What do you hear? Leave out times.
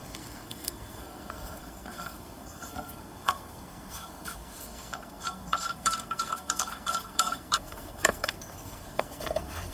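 A power drill running in short loud bursts, boring and countersinking holes in a steel plate held in a vise.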